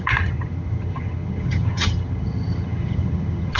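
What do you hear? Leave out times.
Small clicks and taps of lab equipment being handled.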